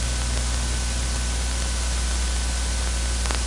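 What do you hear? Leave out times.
Steady hiss with a low hum underneath: the background noise of an old film soundtrack.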